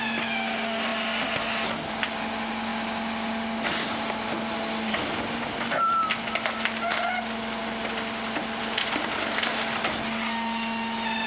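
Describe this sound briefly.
Rear-loader garbage truck running at raised engine speed to drive its packer hydraulics, with whining as the blade cycles and cracking and crunching as furniture is compacted in the hopper.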